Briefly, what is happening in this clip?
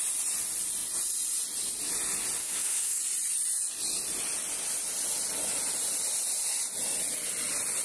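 4000 W CFM 3507W industrial wet vacuum cleaner running, its hose nozzle sucking up water, grit and sludge: a loud, steady rushing hiss of air and liquid drawn into the hose, wavering slightly as the nozzle moves over the wet floor and into the drain channel.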